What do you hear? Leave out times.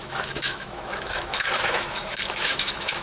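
Light, irregular clicks and small metallic clinks from handling a pull-down kitchen faucet and its sprayer hose while taking its mounting nut off.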